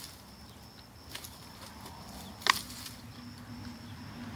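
Long-handled loppers cutting dry wood off a dead log, with light clicks and rustling of dry brush and one sharp snap about two and a half seconds in.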